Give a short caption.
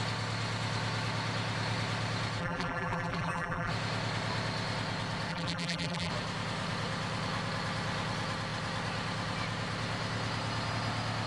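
Vintage American fire engine's engine idling steadily.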